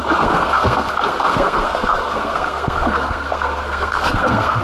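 Shallow river water rippling and gurgling over rocks, with scattered splashes and sloshing from a Weimaraner wading through it.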